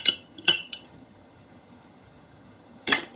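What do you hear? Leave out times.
Small metal parts and hand tools clinking and knocking together.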